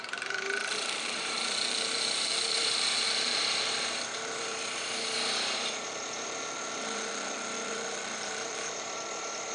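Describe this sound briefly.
Wood lathe motor running.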